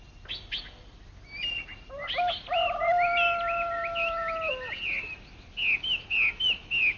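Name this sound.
rooster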